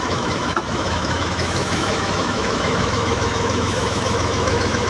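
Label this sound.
tractor engine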